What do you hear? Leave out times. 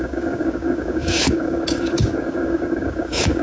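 Hands handling trading cards and their packaging: scattered light clicks and taps over a faint steady hum.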